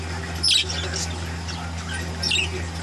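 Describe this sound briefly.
Zebra finches calling.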